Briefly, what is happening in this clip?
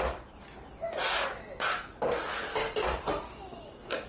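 Hands working ingredients at a kitchen counter: about a dozen short rustling, rubbing strokes at irregular intervals as food is moved between the cutting board and a mixing bowl.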